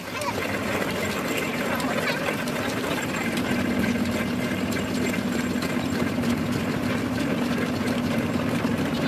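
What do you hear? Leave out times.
Mustard oil mill machinery running: a steady low hum under an even mechanical noise, with no change in pace.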